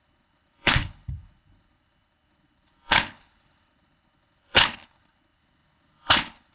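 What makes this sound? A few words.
airsoft pistol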